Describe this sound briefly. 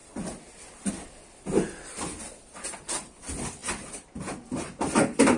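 Irregular knocks, clicks and rustles of hands handling parts and containers while working on a motorcycle.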